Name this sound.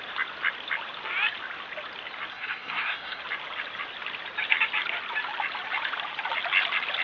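duck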